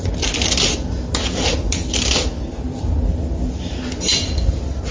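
A few short scraping and rubbing sounds as spoonfuls of thick strained yogurt are scraped off into a glass mixing bowl of chopped vegetables and spices.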